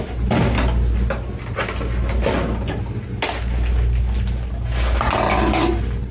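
Handling noises: cardboard hair-dye boxes and their packaging rustling and knocking as they are moved about and set down, over a steady low hum.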